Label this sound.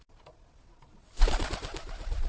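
pigeon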